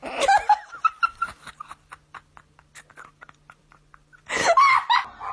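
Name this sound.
laughter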